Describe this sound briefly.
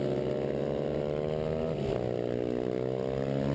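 Pit bike's single-cylinder four-stroke engine ridden hard, revs repeatedly climbing and dropping through gear changes and corners, with brief dips in pitch as the throttle is shut.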